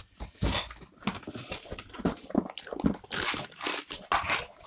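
Packaging rustling and scraping as a printer is pulled out of its box: plastic bag crinkling, polystyrene foam end caps rubbing against cardboard, with a few knocks.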